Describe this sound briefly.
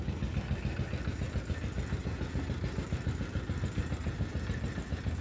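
A small engine running steadily with a low, fast-pulsing drone.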